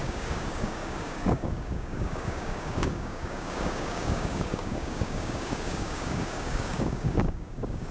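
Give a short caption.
Wind gusting on the microphone over the wash of the open sea, the noise rising and falling.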